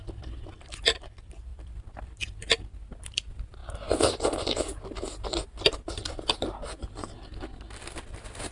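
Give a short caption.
Close-miked chewing of a mouthful of spicy instant noodles with squid, wet crunches and smacks repeating irregularly, with now and then a fork and spoon scraping and clicking in the bowl.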